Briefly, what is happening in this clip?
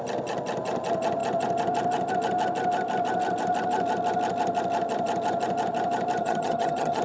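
Domestic sewing machine doing free-motion quilting.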